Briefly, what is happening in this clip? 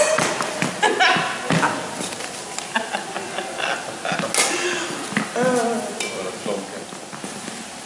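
Short bursts of people's voices.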